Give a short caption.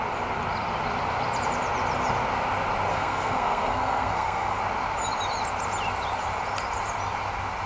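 Outdoor field ambience: a steady, even hush with faint, scattered high bird chirps.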